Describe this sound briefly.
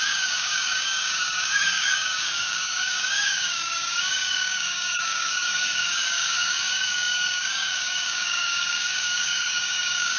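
Mini RC quadcopter's tiny motors and propellers whining steadily in flight, the pitch wavering up and down as the throttle is adjusted.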